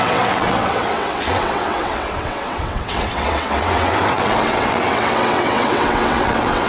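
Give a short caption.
Engine of an 8x8 off-road trial truck running hard under load as the truck works its way through mud and water.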